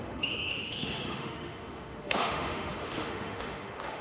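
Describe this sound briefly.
Badminton rally.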